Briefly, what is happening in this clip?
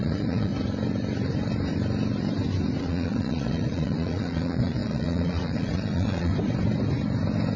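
A vehicle engine running steadily: an even low drone under a constant rush of noise, with no change in speed.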